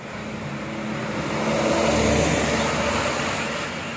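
Road traffic: a motor vehicle's engine passing by, growing louder to a peak about halfway through and then fading away.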